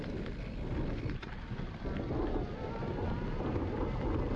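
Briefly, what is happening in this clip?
Mountain bike tyres rolling fast over a gravel trail, with wind buffeting the microphone, a steady loud rumble.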